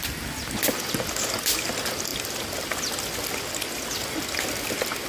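A few sharp taps and clicks, the loudest about a second and one and a half seconds in, followed by fainter scattered ticks over low background noise.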